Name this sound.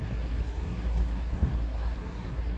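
wind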